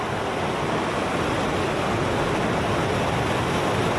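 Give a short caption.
Ocean surf: a steady rush of waves breaking.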